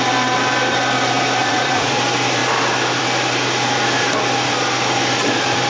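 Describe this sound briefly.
1995 Fadal 6030HT CNC vertical machining center running, its table traversing along the X axis: a steady whir and hiss under a low hum, with whining tones that shift pitch a few times as the axis moves change.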